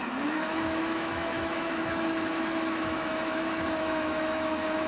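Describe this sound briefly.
Countertop jug blender running, puréeing cooked peas and potato into a smooth soup.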